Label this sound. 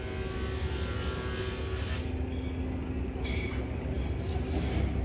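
tractor engine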